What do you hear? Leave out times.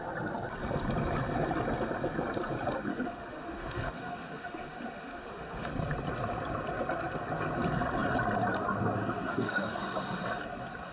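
Muffled underwater sound through a dive camera's housing: scuba regulator breathing and gurgling exhaled bubbles.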